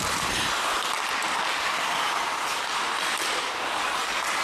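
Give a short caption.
Ice hockey skates scraping and gliding on rink ice as a steady hiss.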